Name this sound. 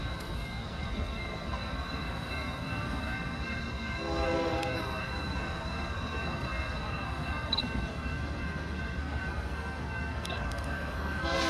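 train horn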